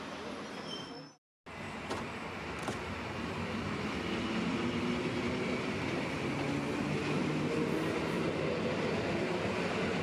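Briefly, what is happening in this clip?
Electric multiple unit suburban train pulling away.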